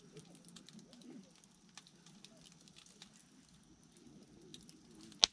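Firewood burning: scattered crackles and snaps, with one loud sharp pop near the end.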